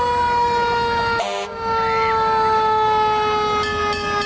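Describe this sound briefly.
Fire truck's siren, a single steady tone with many overtones, sliding slowly and evenly down in pitch after a quick rise just before, like a mechanical siren winding down.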